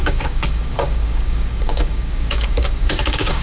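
Typing on a computer keyboard: scattered keystrokes with short pauses, then a quick run of keys a little after three seconds in.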